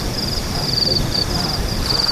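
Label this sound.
cricket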